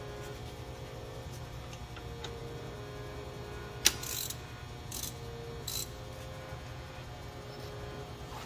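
Hand ratchet backing out a 10 mm bolt on a diesel engine's high-pressure oil pump: faint metal ticks, with one sharper click about halfway through, over a steady low hum.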